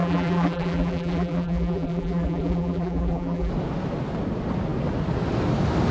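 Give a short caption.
Ocean surf breaking on a sandy beach.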